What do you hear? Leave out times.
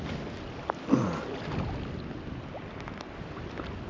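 Wind buffeting the microphone over the wash of lake waves.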